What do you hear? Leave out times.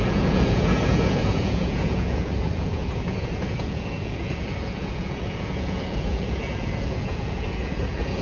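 Covered hopper cars of a Norfolk Southern freight train rolling past: a steady rumble of steel wheels on the rails, swelling slightly a couple of times.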